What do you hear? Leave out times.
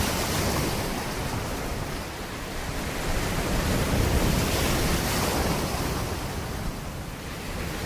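Sea surf: waves breaking and washing in, the noise rising and falling in slow surges.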